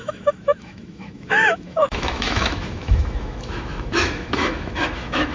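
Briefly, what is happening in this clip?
A dog whining and yipping.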